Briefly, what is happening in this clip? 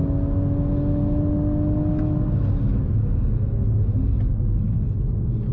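Toyota GR Supra's turbocharged 3.0-litre inline-six heard from inside the cabin, pulling hard down a straight with its pitch climbing slowly.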